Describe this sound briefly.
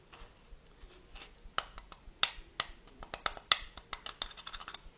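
Metal tool scraping and crushing pressed eyeshadow in a plastic palette: a run of small crisp scratches, crunches and clicks.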